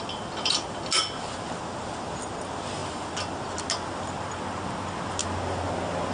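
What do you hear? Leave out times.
Scattered light clicks and clinks of metal hitch parts being handled at a trailer hitch receiver.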